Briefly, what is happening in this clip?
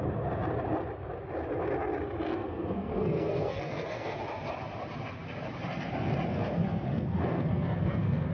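Military fighter jet making a low pass.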